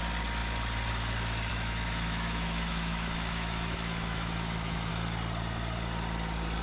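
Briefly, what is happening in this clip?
Eicher tractor's diesel engine working hard, pulling a loaded trolley slowly up through sand.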